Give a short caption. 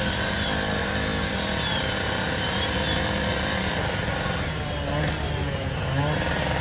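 Lithium-ion battery in thermal runaway burning in a steel drum: a steady rushing noise of flame.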